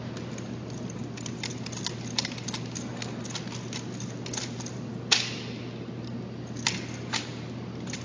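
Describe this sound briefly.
Rifle drill: irregular sharp slaps, clicks and rattles of hands striking, spinning and catching rifles, with a few louder smacks that ring off the hard walls of a large hall.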